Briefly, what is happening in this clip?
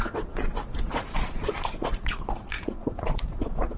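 Close-up mouth sounds of a person eating braised intestines and thick noodles: biting and chewing, a dense stream of small clicks and smacks, with slurping of the noodles.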